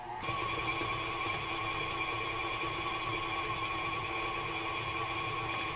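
KitchenAid stand mixer's motor running, its flat beater creaming butter and sugars; about half a second in it jumps to a higher speed and holds a steady whine.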